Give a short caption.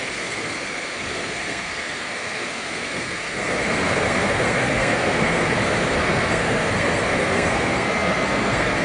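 River rapids rushing over rocks.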